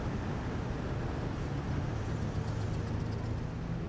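City bus driving past, its engine giving a steady low hum over the noise of road traffic.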